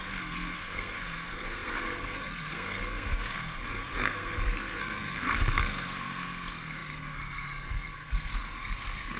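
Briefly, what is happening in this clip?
Motocross bike engine revving up and down as the rider races, heard from the rider's helmet camera, its pitch rising and falling again and again, with a low rumble and scattered sharp knocks.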